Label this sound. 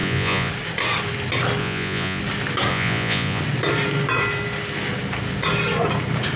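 frying onions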